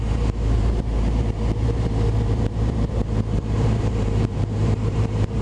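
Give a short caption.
Cessna 172 Skyhawk's four-cylinder piston engine and propeller droning steadily, heard inside the cabin with wind noise.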